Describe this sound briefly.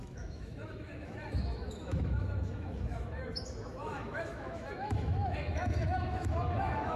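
Basketball bouncing on a hardwood gym floor during play, under shouting voices of players and spectators that echo in the large gym.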